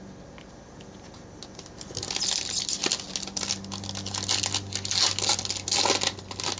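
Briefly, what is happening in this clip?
A foil trading-card pack wrapper (Panini Prizm football) being torn open and crinkled by hand.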